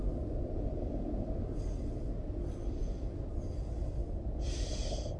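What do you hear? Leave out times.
A person breathing hard.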